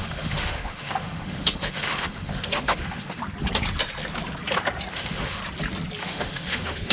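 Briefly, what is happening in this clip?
Wind on the microphone and water around a bangka outrigger boat's hull, a steady low rumble. Scattered light clicks and knocks from people eating off plates on the deck.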